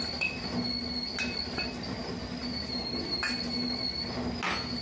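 About five light clinks of a steel fork and steel cup against a ceramic bowl as flour is tipped in and stirred, the sharpest near the end. A steady, thin, high-pitched tone and a faint low hum run underneath.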